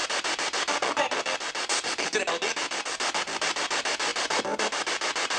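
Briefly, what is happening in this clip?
Spirit box sweeping the radio band.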